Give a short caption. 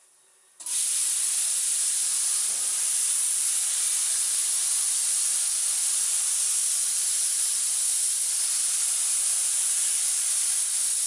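Plasma torch on a portable CNC cutting machine cutting steel plate.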